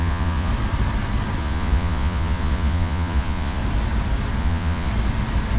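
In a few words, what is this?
rumble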